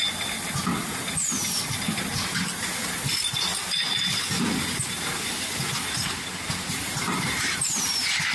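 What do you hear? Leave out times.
Automatic sauce filling and vacuum capping machine running.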